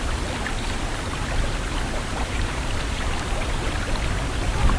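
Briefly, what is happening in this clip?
Creek water running with a steady, even hiss.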